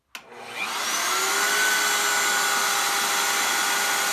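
Bosch 1617 router motor switched on with a click, its whine rising as it spins up to speed over about a second, then running steadily at full speed.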